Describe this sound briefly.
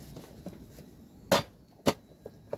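The plastic snap-fit clips of a Panasonic SR-SY106 IH rice cooker's outer casing click into place as the top cover is pressed down onto the body by hand. It is a string of sharp clicks at irregular intervals, over a dozen in all.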